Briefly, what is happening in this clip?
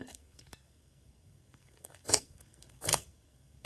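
Glossy slime being kneaded, squeezed and folded by hand, giving irregular sticky pops and crackles.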